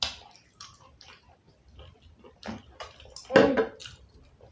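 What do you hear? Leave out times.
Drinking and mouth sounds: scattered sips, swallows and small wet clicks.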